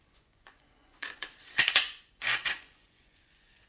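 Hard clicks and clacks of the Adderini slingbow being handled and picked up: a few light clicks a little after a second in, a loud sharp clack near two seconds, and a softer knock about half a second after it.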